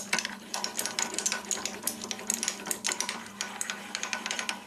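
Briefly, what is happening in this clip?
Hand controls of a TS-210 mini lathe being worked by hand.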